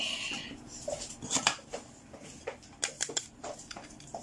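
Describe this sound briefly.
Small plastic doll-furniture parts clicking, tapping and rubbing as a miniature chair's backrest and seat are fitted and snapped together.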